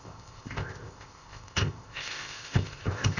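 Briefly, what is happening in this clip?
Beaten egg sizzling in an oiled nonstick frying pan as a thin omelette sheet sets, with scattered clicks and taps of utensils and the pan being handled.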